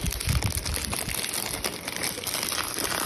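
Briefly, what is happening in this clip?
Clear cellophane overwrap being peeled and torn off a cardboard perfume box.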